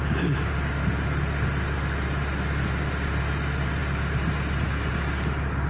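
Steady low hum of a car's running engine, heard from inside the cabin.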